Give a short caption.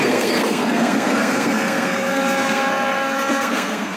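Passenger express train running fast across a steel truss railway bridge. Its wheels clatter over the rail joints under a heavy rumble from the coaches.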